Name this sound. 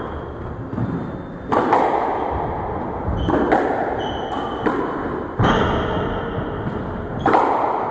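squash ball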